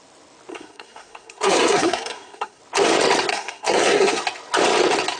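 Recoil starter of a Stihl BG86 two-stroke leaf blower pulled four times on choke. The first pull comes about one and a half seconds in and the other three follow about a second apart, each a loud burst that fades quickly. The cold engine turns over without catching, which the owner puts down to too little priming.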